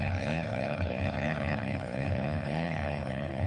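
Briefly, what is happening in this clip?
Desert Aircraft DA-120 twin-cylinder two-stroke gas engine on a 3DHS Demonstrator RC aerobatic plane, its pitch rising and falling as the throttle is worked through 3D manoeuvres and the plane passes close.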